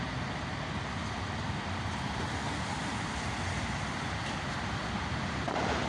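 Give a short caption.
Diesel fire engine running as it moves out of the station bay.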